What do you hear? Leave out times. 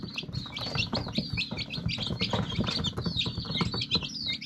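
A brood of five-day-old chicks peeping constantly, many high, short cheeps overlapping without a break.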